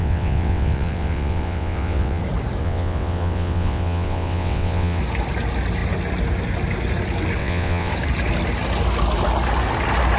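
Water trickling and splashing in a small garden fountain, growing louder near the end, over a steady low hum.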